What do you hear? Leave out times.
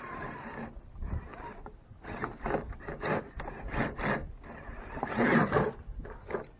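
Electric RC rock crawler, its stock 16-turn 540 motor and gear drivetrain whining in bursts as the truck creeps over sandstone, with tyres and chassis scraping and knocking on the rock.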